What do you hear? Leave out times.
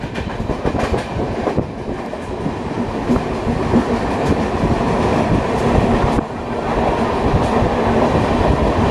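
Passenger train running along the track, a steady rumble with wheels clattering over rail joints.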